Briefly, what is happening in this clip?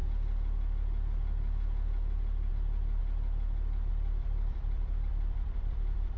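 Snowplow truck's engine idling steadily, heard from inside the cab as a loud, even low hum.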